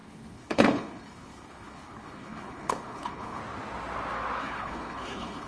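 Hand-tool clicks and knocks on a car engine's first-cylinder ignition coil as its bolt is undone, with a sharp knock about half a second in. This is followed by a longer rubbing, scraping sound as the coil is worked up out of the spark plug well.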